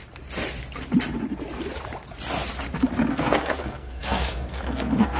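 Shallow stream water splashing and sloshing in a series of irregular swishes about a second apart, as someone wades and feels around in it for fish.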